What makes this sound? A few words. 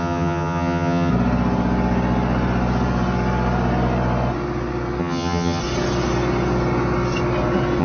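train engine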